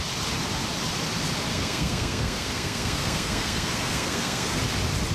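Ocean surf breaking and washing up a sandy, rocky shore: a continuous rush of foam over a heavy, uneven low rumble.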